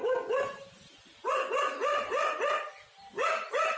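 A dog barking in quick runs of short, high yaps, about five a second: a long run, a second run after a brief pause, and two or three yaps near the end.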